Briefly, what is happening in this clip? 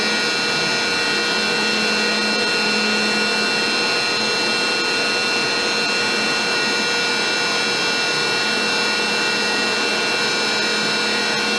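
Trim router on a LowRider v3 CNC running with a 1/8-inch bit, drilling and slotting MDF: a steady high-pitched whine with several pitches held constant over the noise of the cut.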